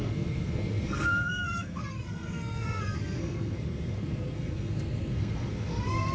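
Steady, loud cabin rumble of a Boeing 777-300ER in flight, its GE90 engines and airflow heard through the fuselage. Over it a small child cries out, once about half a second in, then in a long falling wail, and again rising near the end.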